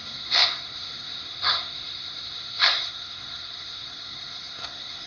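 Sound decoder (ESU LokSound V4.0) in a Liliput BR 56 model steam locomotive playing steam-exhaust chuffs through its stock speaker: three slow chuffs about a second apart, then only a steady hiss, with a faint click near the end.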